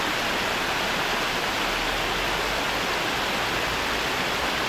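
Small brook spilling steadily over a low stone weir, a constant even rush of water.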